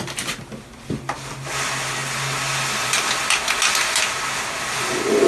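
Light clicks and rustles of handling, then a faint hiss building; about four and a half seconds in, a spring-drum thunder maker (thunder tube) starts a loud, low rumble that becomes the loudest sound.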